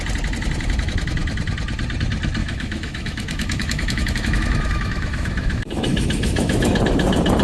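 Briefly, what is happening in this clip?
Small long-shaft outboard boat engine running steadily with a rapid, even firing beat.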